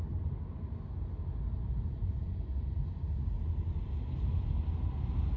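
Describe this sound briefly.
Car driving along a road: a steady low rumble of road and tyre noise.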